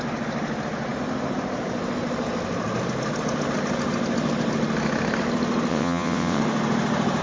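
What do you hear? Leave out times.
Old tractor engines: one tractor running as it drives off and fades.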